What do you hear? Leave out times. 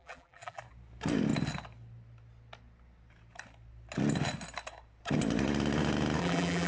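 Efco MTH 5600 two-stroke chainsaw being pull-started: a few short yanks on the starter cord.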